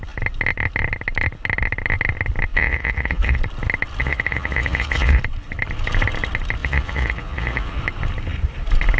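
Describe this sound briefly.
GT Force X Expert mountain bike rolling fast over a dirt and gravel trail: a steady rapid rattling tick from the bike, low tyre rumble, and a few sharp knocks as it hits bumps.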